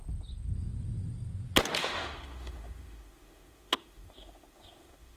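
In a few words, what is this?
rifle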